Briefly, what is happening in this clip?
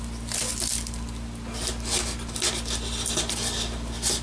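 Blue masking tape being peeled off a foam seaplane float in short, irregular rips and crackles. Some of the tape is stuck to dried urethane glue.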